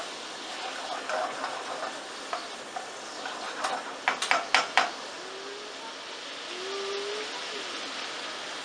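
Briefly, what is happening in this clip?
Chopped onion frying in a pan.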